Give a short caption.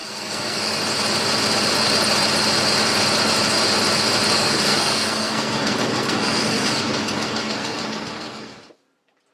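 Boxford lathe running with a boring bar taking the final cut inside a bore to bring it to three-quarters of an inch.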